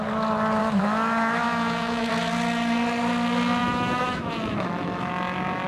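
Two-wheel-drive rally car engine running at high revs, driven flat out on a gravel stage. The revs dip and climb again about a second in, hold high, then drop sharply about four seconds in before holding steady.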